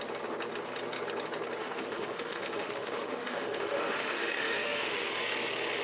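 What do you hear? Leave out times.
Benchtop drill press running steadily, its bit boring a hole into a wooden rocker, with a bright cutting noise that comes and goes.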